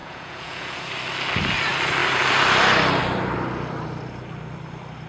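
A vehicle passing by: a rushing noise swells to a peak about two and a half seconds in and fades, over a low steady engine hum that carries on after it.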